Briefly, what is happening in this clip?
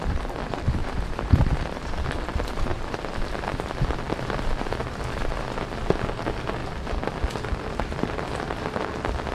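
Heavy rain pouring down: a dense hiss with many close drops spattering.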